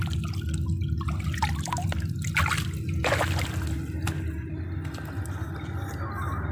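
Shallow water splashing and dripping as hands grab and handle a fish in a muddy stream, with a few sharp splashes in the first three or so seconds. Then only a faint steady hiss.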